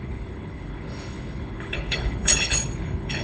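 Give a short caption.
A few light metallic clinks as the drawbar is handled.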